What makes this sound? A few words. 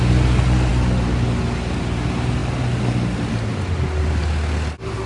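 vehicle engine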